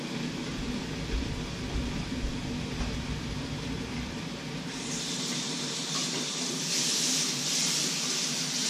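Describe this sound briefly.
A steady machine hum from a kitchen appliance or fan.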